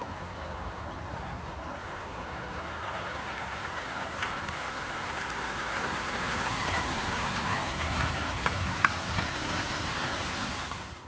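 Cars driving on a wet road, their tyres hissing on the wet asphalt and growing louder as they approach and pass close by, with a few sharp clicks. The sound cuts off suddenly near the end.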